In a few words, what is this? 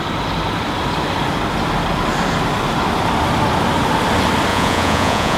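rain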